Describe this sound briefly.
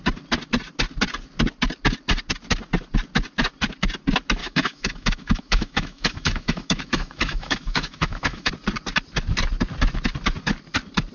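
A pick chopping into a packed earth and stone wall.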